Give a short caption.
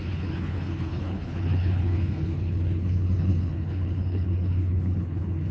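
Vehicle engine idling, heard from inside the cabin.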